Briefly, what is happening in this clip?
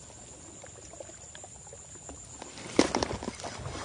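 Handling noise from a spinning rod and reel while weed is cleared off a soft frog lure: a couple of small clicks.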